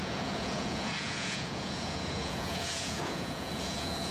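Lead diesel locomotives of a BNSF intermodal train approaching, engines running with a steady low rumble. A thin high whine comes up near the end.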